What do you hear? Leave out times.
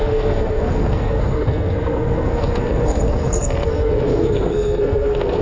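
ONYX RCR electric bike's motor whining under way.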